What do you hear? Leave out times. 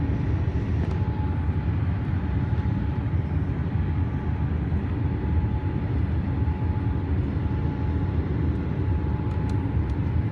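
Boeing 787 cabin noise from a window seat over the wing: the GEnx turbofans and rushing airflow make a loud, steady low rumble with a faint steady whine above it, at low altitude on the approach.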